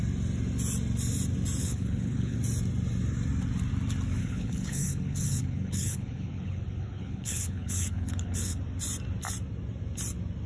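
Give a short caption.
Aerosol spray-paint can sprayed onto steel brackets in many short hissing bursts, over a steady low rumble.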